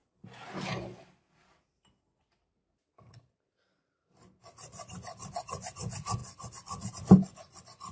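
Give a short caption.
Hand file rasping back and forth along the edge of a brass butterfly-knife handle clamped in a vise.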